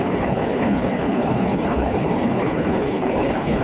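Diesel railcar running at speed through a tunnel, heard from inside the car: a loud, steady rumble of engine and wheels on the rails, with a little clickety-clack.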